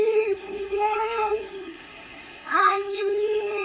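A young boy singing unaccompanied, holding long wordless notes: three held notes in a row with short breaks between, the last starting near the three-second mark.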